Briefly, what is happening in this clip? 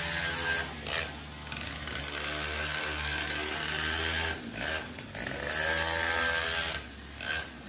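Mini pocket bike's small engine running loudly through its exhaust as it is ridden, its revs rising and falling.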